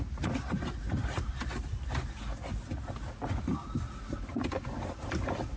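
Microfiber towel rubbing over the plastic centre console around the gear selector, with scattered light taps and knocks of the hand against the trim.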